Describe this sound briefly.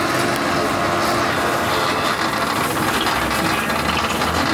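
Busy street-market ambience: a steady wash of background voices and clatter with a low hum under it.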